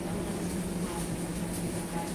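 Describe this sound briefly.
Steady hum and low rumble inside a streetcar standing still, its motor equipment idling with one even tone.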